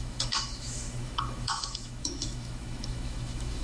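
Small sharp clicks, about six scattered unevenly, the loudest near the end, as a metal loom hook and rubber bands knock against the plastic pegs of a Rainbow Loom during looping.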